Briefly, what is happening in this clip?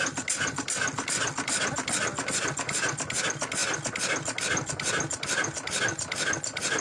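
Old slow-speed single-cylinder diesel engine with a heavy flywheel running, giving a steady rhythm of exhaust beats.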